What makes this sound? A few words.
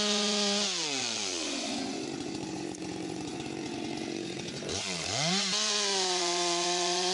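chainsaw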